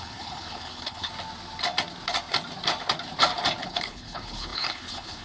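JCB 3DX backhoe loader's diesel engine running steadily as the backhoe digs. Between about one and four seconds in, a quick run of sharp clacks and knocks, several a second, comes from the working arm and bucket as it swings and dumps its load of soil.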